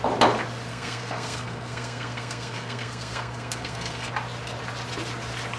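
Room tone: a steady low electrical hum, with a few faint scattered clicks and a slightly louder click about half a second in.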